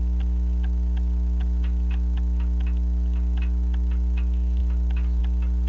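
French crystal regulator clock's open escapement with jewelled pallets ticking fast and unevenly: the clock is running but out of beat. A strong steady mains hum lies under the ticks.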